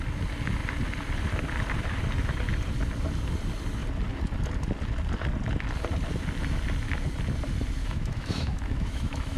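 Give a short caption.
Wind buffeting the camera's microphone over the rumble of a Yeti SB66 mountain bike's tyres rolling fast down a dirt trail, with scattered small clicks and rattles from the bike.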